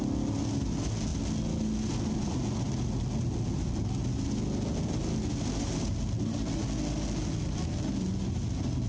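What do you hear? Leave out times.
Chevrolet Camaro SS 6.2-litre V8 heard from inside the cabin, pulling hard and easing off again and again as it laps, its pitch climbing and falling. A steady hiss from the wet track runs under it.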